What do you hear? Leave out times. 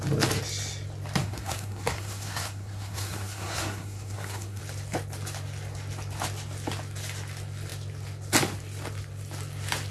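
Plastic courier mailer bag crinkling and tearing as it is cut with scissors and pulled open by hand, with scattered sharp crackles.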